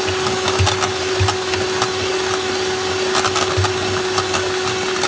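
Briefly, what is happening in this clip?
A few light taps.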